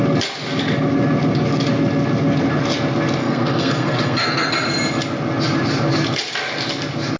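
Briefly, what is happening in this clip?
Turned metal sprocket blanks clinking as they drop into a steel pan of blanks, over the steady hum of workshop machinery.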